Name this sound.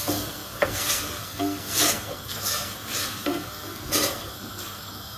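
frying food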